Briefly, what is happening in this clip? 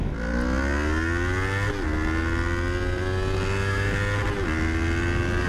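Yamaha R3's 321 cc parallel-twin engine through a full-system Leo Vince exhaust, heard from the rider's seat while riding: the note climbs in pitch and drops back at each gear change.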